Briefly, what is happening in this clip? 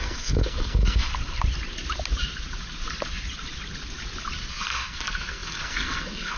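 Water pouring and trickling steadily out of a fish pond's outlet pipe.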